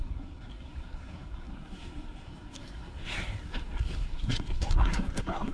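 Wind buffeting the microphone: a low rumble that grows louder in the second half, with faint voices.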